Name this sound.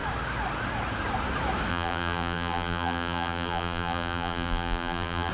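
siren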